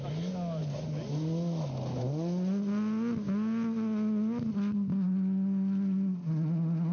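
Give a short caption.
Rally cars at full throttle on a gravel stage, one after another: engines held at high revs with quick gear changes, the pitch dropping sharply as each car goes by.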